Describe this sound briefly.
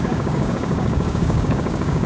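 Helicopter in flight, heard from on board: a steady, low rotor and engine drone that does not change.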